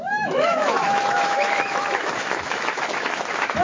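Audience applause and cheering breaking out just after the start, with whoops and one long held whistle about a second in.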